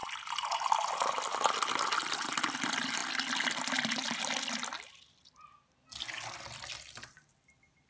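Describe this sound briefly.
Water poured from a mug onto grated coconut in a glass bowl.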